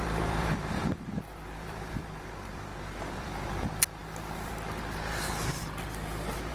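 An engine running steadily with a low, even hum under a low rumble. It drops in level about half a second in, with a single short click a few seconds later.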